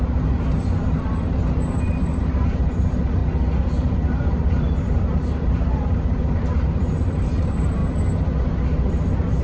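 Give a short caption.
Mercedes-Benz O405NH city bus heard from inside the passenger cabin while driving: a steady low engine and drivetrain drone with road noise, holding an even level throughout.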